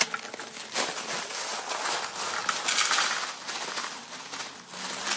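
Cornflakes pouring from a plastic bag into a clear plastic cereal canister: a dense dry rustle of flakes with the bag crinkling. Near the end, a couple of sharp clicks as the canister's plastic lid is handled.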